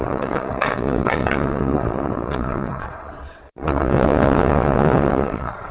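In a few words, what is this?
scooter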